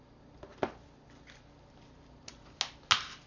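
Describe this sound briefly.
A smartphone and small items handled on a hard tabletop: a handful of sharp taps and clicks spread out, with brief rustling between them.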